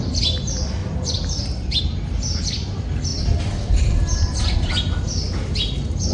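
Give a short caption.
Small birds chirping.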